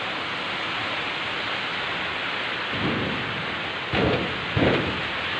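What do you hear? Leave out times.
Heavy typhoon rain pouring steadily.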